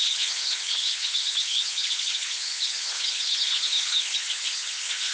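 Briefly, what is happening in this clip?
Small songbirds chirping and trilling almost without pause over a steady hiss of open-air ambience, with a few soft low swells of sound.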